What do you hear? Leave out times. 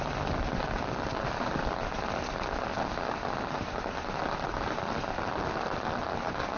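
Heavy rain falling steadily, a dense patter of drops drumming on an umbrella overhead.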